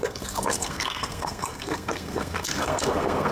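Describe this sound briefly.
Close-miked eating of spicy river snails: wet mouth clicks and chewing throughout.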